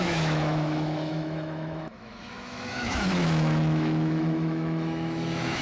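Hillclimb race cars passing one after another at speed. Each engine note drops in pitch as the car goes by, about three passes, and there is an abrupt cut about one and a half seconds in.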